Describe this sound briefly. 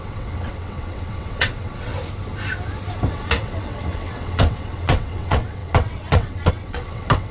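Chinese cleaver chopping roast meat on a thick round wooden chopping block.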